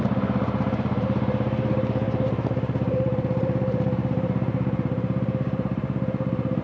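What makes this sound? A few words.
engine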